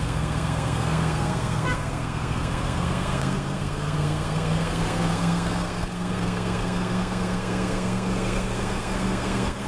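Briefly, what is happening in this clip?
Yamaha MT-10's crossplane inline-four engine through an Akrapovic exhaust, pulling away and running at low road speed.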